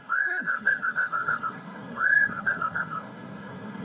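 A person whistling to call horses: two short warbling phrases, each a rising note followed by quick little notes that step downward.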